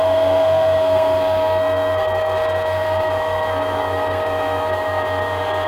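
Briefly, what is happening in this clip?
A football commentator's long drawn-out 'gol' shout, held on one pitch and sinking slightly, celebrating a Real Madrid goal. A fast low pulse runs steadily beneath it.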